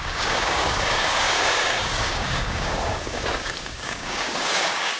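Skis hissing and scraping over packed snow, with wind buffeting the camera microphone during a downhill run. The sound eases near the end as the skier slows to a stop.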